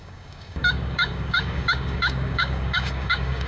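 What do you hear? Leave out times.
Turkey yelping.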